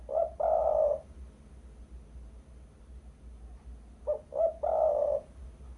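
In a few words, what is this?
spotted dove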